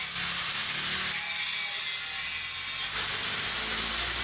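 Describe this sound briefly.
Power tool running continuously with a loud, harsh hissing grind.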